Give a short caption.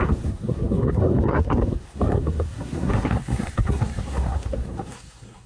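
Wind blowing across the microphone in uneven gusts, a low noise that swells and drops.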